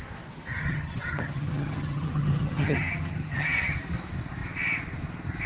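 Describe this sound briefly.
Crows cawing.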